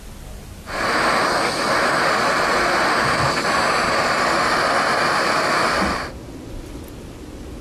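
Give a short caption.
Copper lure blank being worked by hand: quick runs of rubbing and filing strokes.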